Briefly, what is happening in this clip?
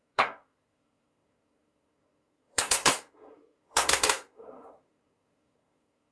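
Small magnetic balls snapping together with sharp, irregularly spaced clicks as rows of balls are joined and set down.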